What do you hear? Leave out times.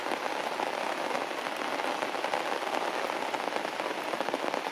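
Heavy rain falling steadily on grass and leaves, a dense, even patter of drops.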